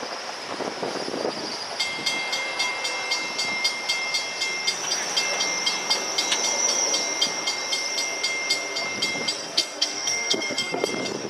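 Railroad grade-crossing warning bell starts ringing about two seconds in, with rapid, even strikes: the crossing has been activated for an approaching train.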